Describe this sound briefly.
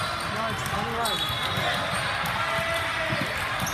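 Busy indoor volleyball hall: a steady babble of voices and echoing ball bounces and hits.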